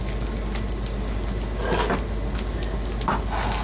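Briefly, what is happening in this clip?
Reflectix foil bubble insulation crinkling and crackling as it is pressed and smoothed into an RV window frame by hand.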